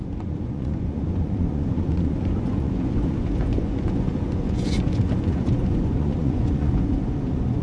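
Steady low rumble of a vehicle driving on a wet road, heard from inside the cabin, with a brief hiss about four and a half seconds in.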